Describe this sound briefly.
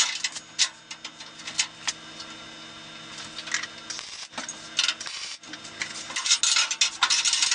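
Sped-up workshop sound of steel spindles and a steel spacer block clattering on a steel fixture table, broken by short crackling bursts of MIG tack welds, over a steady machine hum.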